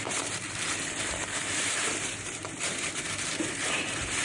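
Thin plastic carrier bag crinkling and rustling as it is handled and opened, with a few sharper crackles.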